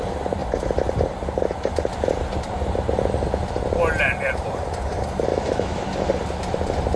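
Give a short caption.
Cab noise of a vehicle driving on a wet highway: a steady low rumble of engine and tyres on the wet road, with many irregular clicks and knocks.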